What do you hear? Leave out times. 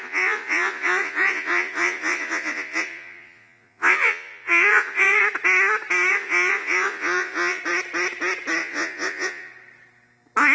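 Buck Gardner Spitfire duck call blown by mouth in duck quacks.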